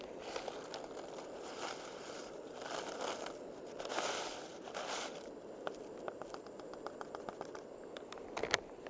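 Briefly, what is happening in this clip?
A plastic food pouch of dry pasta mix being torn open and crinkled.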